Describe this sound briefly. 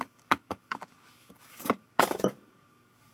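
An iPhone box being unboxed.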